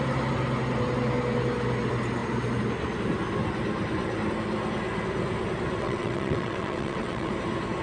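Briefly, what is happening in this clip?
Heavy diesel engines of earthmoving machinery running steadily under load.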